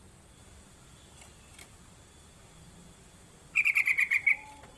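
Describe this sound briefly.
Yellow-vented bulbul (trucuk) calling.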